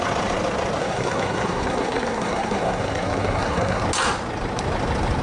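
Steady hum of road traffic and vehicles, with a short hiss about four seconds in.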